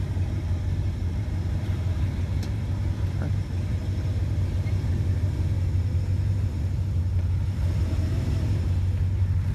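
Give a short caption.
Off-road 4x4's engine running with a steady low rumble as it crawls up a steep rock slope, growing slowly louder as it gets closer.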